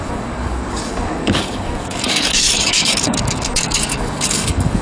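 Handling noise from a metal tape measure: scraping and rattling with sharp clicks, loudest for about a second near the middle, as the tape is drawn out and laid across the clock's glass case.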